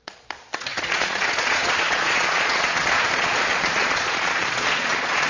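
A group of people applauding: a few single claps, then within about a second a dense round of steady clapping.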